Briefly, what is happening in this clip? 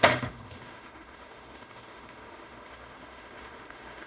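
Chicken broth with leaves and string beans simmering in a steel wok, a steady bubbling. A wooden spatula stirs it with scattered light taps against the pan.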